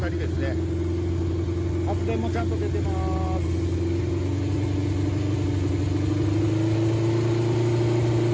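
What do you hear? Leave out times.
Honda CB750 K4's air-cooled inline four running steadily.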